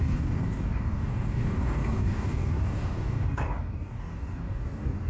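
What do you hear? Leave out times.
Street traffic: motor scooters and tuk-tuk auto-rickshaws passing, a steady low engine rumble and road noise.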